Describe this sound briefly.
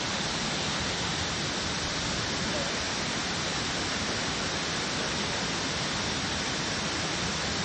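Rushing water of Kuang Si Falls, a three-tiered waterfall cascading over rock steps into pools: a steady, even rush.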